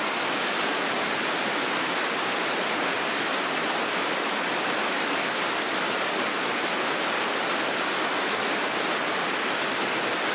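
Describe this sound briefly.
Whitewater river rapids rushing and churning in a steady, loud, unbroken noise of moving water.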